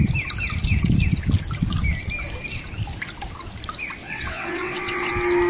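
Shallow stream trickling and gurgling over stones and plant debris, with louder gurgles in the first second and a half. Birds call over it in short repeated downward chirps, and several held notes at different pitches join in over the last second and a half.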